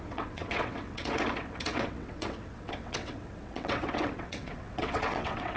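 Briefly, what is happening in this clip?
Ice cubes clinking and rattling against a tall drinking glass as an iced matcha latte is stirred with a straw.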